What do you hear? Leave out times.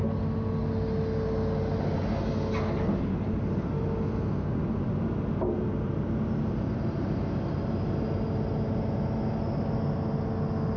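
Amphibious excavator's diesel engine running steadily under work.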